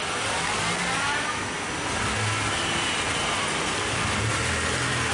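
Passing road traffic: cars driving by on a street, a steady wash of tyre and engine noise with low engine hum rising and fading as vehicles pass.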